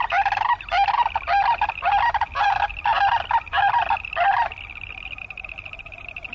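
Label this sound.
crane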